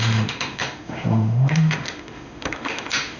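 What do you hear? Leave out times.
Plastic Lego pieces clicking and rattling as plates are handled and pressed onto a baseplate: irregular sharp clicks with short rustles of pieces being sorted.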